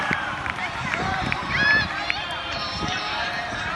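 Several voices of spectators and young players at a youth football match, calling and shouting over one another, with one high call about two seconds in.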